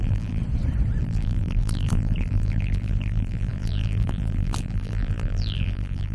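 Birds calling outdoors: about four short whistled notes, each falling in pitch, over a low steady rumble. A scrap-wood campfire burns with a few sharp crackling pops.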